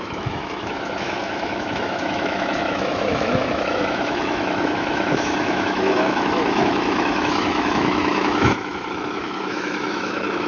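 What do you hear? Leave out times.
A large engine idling steadily, growing louder as it is approached, with voices in the background.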